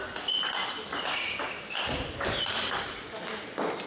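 Table tennis ball being hit back and forth in a rally, a quick run of sharp clicks off the paddles and table, about two to three a second.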